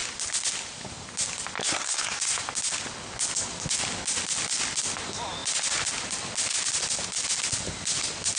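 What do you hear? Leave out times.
Firework fountain spraying sparks and coloured stars: a steady hiss under dense, rapid crackling pops.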